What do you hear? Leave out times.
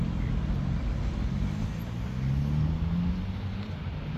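Road traffic passing: car engines running.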